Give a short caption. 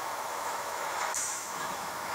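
Toroidal transformer winding machine running with a steady hum, heard as video playback through lecture-hall speakers.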